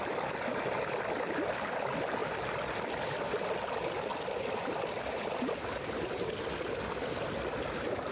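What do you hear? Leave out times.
Shallow mountain stream running over granite boulders in small cascades, heard close to the water as a steady, unbroken splashing.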